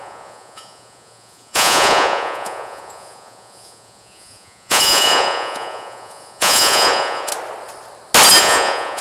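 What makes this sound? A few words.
pistol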